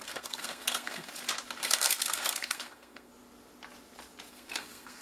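Crinkling of a plastic pouch and rapid light clicking as crumbled bacon bits are sprinkled onto a baked potato, densest about one and a half to two and a half seconds in, then thinning to scattered ticks.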